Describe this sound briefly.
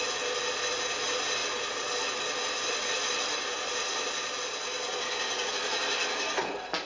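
Horizontal metal-cutting band saw running, its blade cutting through 1¼-inch square metal bar stock.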